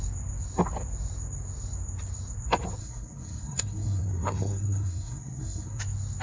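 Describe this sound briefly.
A steady high chirring of summer insects fills the garden.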